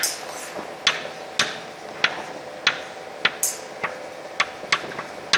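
Chalk tapping and clicking against a blackboard as an equation is written: about ten sharp taps, roughly two a second, over a faint steady room hum.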